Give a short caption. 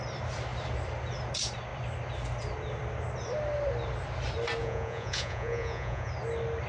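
Sharp metal clicks and clacks as clamps are snapped onto the black metal trellis bars.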